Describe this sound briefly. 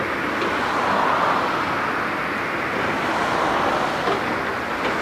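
Four GEnx jet engines of a Boeing 747-8 at takeoff thrust as the jumbo rolls down the runway.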